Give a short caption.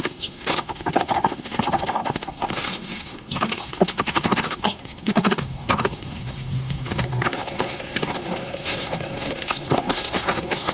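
Oil sizzling in a stainless steel frying pan as carrot, cabbage and egg fritters fry.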